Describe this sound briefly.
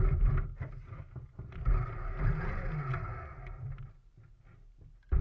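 Remote-control car's motor and drivetrain running in four bursts of throttle, heard from a camera mounted on the car.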